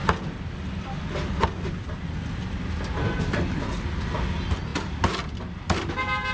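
Cleaver chopping crocodile meat on a wooden board: sharp, irregular knocks about once a second over a steady rumble of street traffic. A vehicle horn toots briefly near the end.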